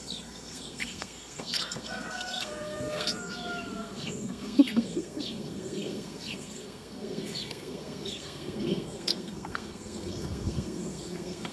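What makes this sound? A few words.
rooster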